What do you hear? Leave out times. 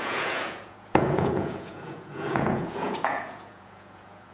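Heavy Irwin Record cast-iron bench vise being handled and set down on a workbench top: a series of knocks and scrapes.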